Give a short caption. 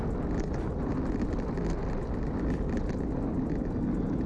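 Wind rushing over the microphone of a handlebar-mounted camera on a moving road bike, a steady loud rumble mixed with tyre and road noise, with scattered light ticks throughout.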